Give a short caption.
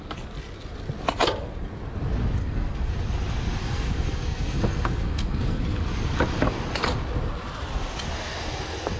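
Wind rumbling on a chest-mounted action camera's microphone while riding a road bike, with scattered clicks and rattles from the bike on the street surface.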